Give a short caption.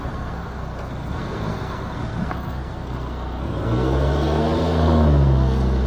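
A motor vehicle's engine idling.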